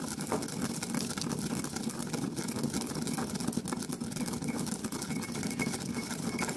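Whole black peppercorns being crushed in a stone molcajete, the stone pestle grinding them against the bowl in a steady, gritty rubbing with fine crackling, and one sharper crack about three-quarters of half a second in.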